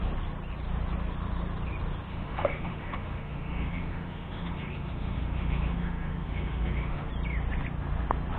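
Wind noise on the microphone, a steady low rumble, with small birds chirping faintly above it and a couple of short clicks.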